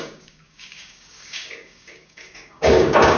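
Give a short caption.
Hand rivet puller setting CCP-42 blind rivets in an aluminium rudder hinge.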